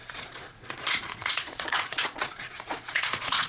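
Plastic blister pack on a cardboard backing being worked open by hand, with a quick run of sharp crackles and clicks starting about a second in.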